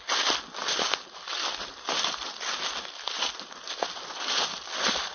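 Footsteps walking over the forest floor at a steady pace, about two steps a second.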